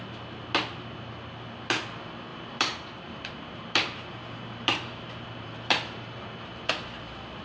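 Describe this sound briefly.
Bolo (itak) chopping into a tree branch.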